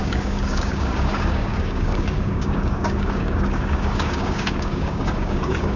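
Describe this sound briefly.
Harbour waterside ambience: wind on the microphone and water lapping at the pier rocks, over a steady low drone, with a few small splashy clicks.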